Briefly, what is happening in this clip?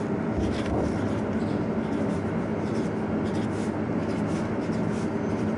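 Felt-tip marker drawing small circles on paper: many short, faint scratchy strokes over a steady background hum.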